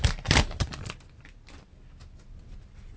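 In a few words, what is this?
card pack wrapper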